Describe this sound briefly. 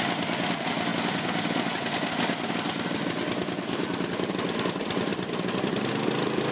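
Snapper riding mower's 8 HP engine being pull-started cold: a couple of short pulls.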